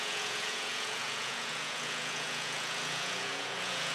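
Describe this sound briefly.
Cub Cadet garden tractor engine running hard under load as it drags a weighted stoneboat sled in a stock-class pull, its pitch wavering slightly as the load builds.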